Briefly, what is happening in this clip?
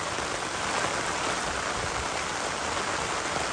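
Steady rain falling on the ground and surrounding surfaces, a dense even hiss, with a few brief low thumps.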